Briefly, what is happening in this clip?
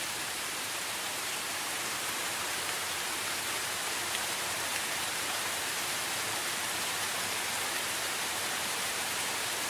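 Steady, even hiss of water at the surface of the lake, heard from a camera sitting right at the waterline; no scooter motor is running.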